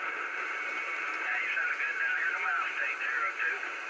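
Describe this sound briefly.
Cobra 2000 GTL CB base station receiving a weak lower-sideband transmission through its speaker.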